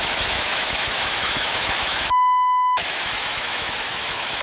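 Loud storm wind blasting over a phone microphone during a tornado, a steady noisy rush. About two seconds in, the rush is replaced for about half a second by a single steady beep tone, a censor bleep.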